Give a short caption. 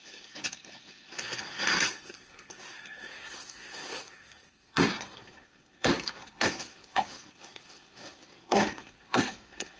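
A bolo (machete) chopping a felled bamboo pole.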